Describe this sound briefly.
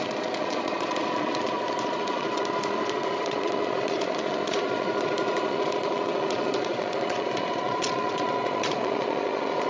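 Model Class 66 diesel locomotive sound from an ESU LokSound decoder played through a small speaker: a steady engine drone, with sharp clicks from the model wagons' wheels running over the track.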